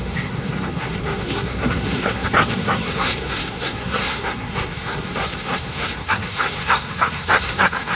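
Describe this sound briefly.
A dog panting close to the microphone in quick, short, rhythmic breaths, with rustling of dry grass as it rolls and noses about.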